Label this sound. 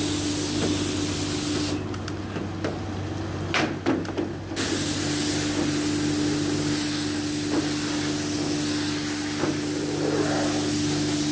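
pressure washer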